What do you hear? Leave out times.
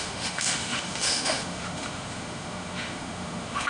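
French bulldog licking and nibbling at her paw: a run of short, irregular mouth noises.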